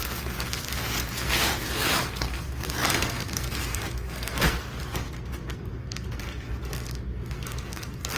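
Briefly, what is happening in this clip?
A thin clear plastic sleeve crinkling in irregular bursts as a cloth dust bag is folded and pushed into it by hand.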